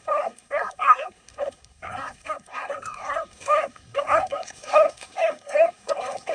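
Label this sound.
dog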